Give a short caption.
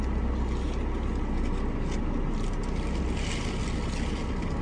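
Steady low rumble of a car heard from inside the cabin, with a few faint brief rustles.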